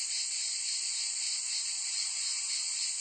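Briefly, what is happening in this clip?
A dense chorus of insects: a steady, high-pitched buzzing hiss with a fast flicker that never lets up.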